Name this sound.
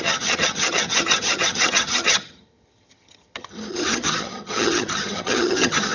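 hand file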